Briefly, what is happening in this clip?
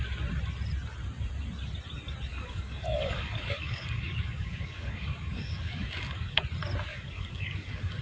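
Wild birds calling.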